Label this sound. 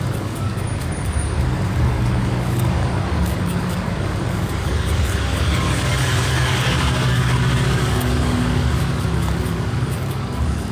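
vehicle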